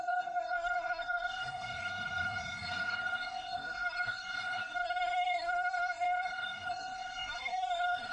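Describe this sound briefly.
Federal Signal 2001-SRN rotating electromechanical warning siren sounding a steady alert tone at a constant pitch for a test, swelling and fading slightly in loudness as the horn turns.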